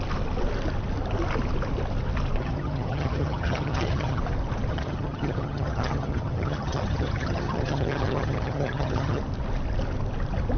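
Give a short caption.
Steady low rush of moving water, with faint scattered clicks and ticks.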